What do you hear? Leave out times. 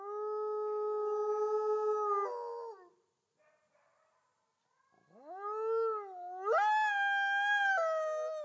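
Mexican gray wolf howling.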